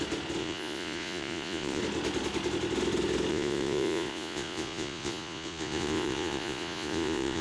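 Dirt bike engine running at low revs while the bike crawls slowly over rock. The throttle opens up for a couple of seconds near the middle, then again briefly near the end.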